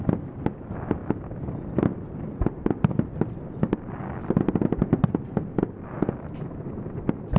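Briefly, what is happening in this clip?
Fireworks display.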